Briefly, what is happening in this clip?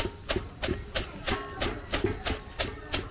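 A small bundle broom beating and whisking cooked jute leaves (ewedu) in an aluminium pot, mashing them into soup.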